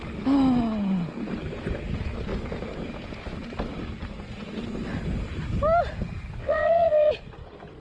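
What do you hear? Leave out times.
Mountain bike rolling over a wet dirt trail, with a steady low rumble of tyres and wind on the camera microphone.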